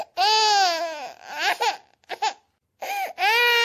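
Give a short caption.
A person crying and wailing in repeated high-pitched cries, each rising and falling in pitch, broken by short gaps.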